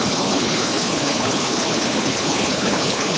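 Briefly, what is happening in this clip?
Cobblestones and gravel pouring and sliding down out of a barge hold as it is unloaded, a steady rushing noise with a couple of brief knocks late on.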